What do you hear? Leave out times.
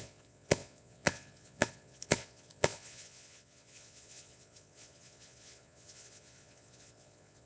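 Wooden baton striking the spine of a knife driven into a tough old pine root to split it.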